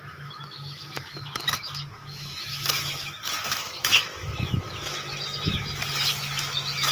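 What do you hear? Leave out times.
Small birds flapping and scrabbling against a wire cage, with many sharp clicks of wings and feet striking the wire, as they fight through the bars. A steady low hum runs underneath.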